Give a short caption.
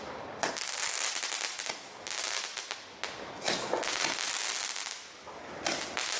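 Fireworks going off: two sharp cracks.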